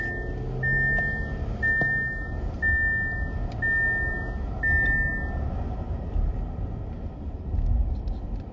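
A car's warning chime sounding six times, one steady tone about a second apart, then stopping, over the low rumble of the car's engine and road noise.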